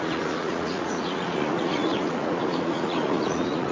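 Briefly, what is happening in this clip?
Scattered short bird chirps over a steady outdoor background hiss.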